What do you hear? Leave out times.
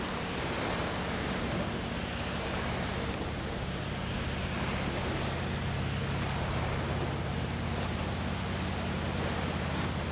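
Fire boat's engines and fire pump running with a steady low drone while its water cannon sprays, under a loud steady rushing hiss.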